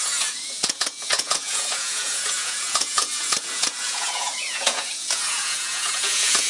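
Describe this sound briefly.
Pneumatic nail gun firing brads into pine boards, one sharp shot after another in quick succession.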